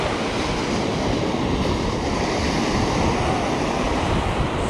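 Small waves breaking and washing up on a sandy beach, a steady surf hiss, with wind buffeting the microphone.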